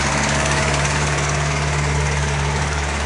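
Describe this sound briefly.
Diesel engine of a self-loading concrete mixer running steadily as the machine drives off, after a repair of its hydraulic pump.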